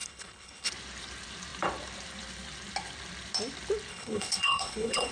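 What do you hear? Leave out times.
Pasta being stirred in a pan of sizzling artichoke and cream sauce.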